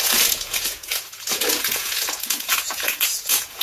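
Plastic mailer bag crinkling and rustling as it is handled and pulled away from a cardboard box, with a run of sharper crackles near the end.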